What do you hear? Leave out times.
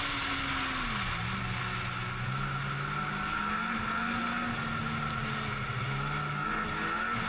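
Ski-Doo snowmobile engine running along a trail.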